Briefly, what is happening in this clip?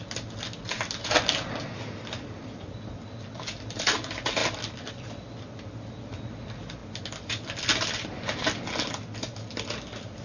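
Baseball trading-card pack wrappers crinkling and being torn open in several short bursts, with cards being handled and shuffled in between.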